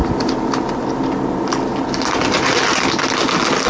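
Packaging crinkling as a new bushing is unwrapped. A few light ticks come first, then dense rustling starts a little after two seconds in and keeps going.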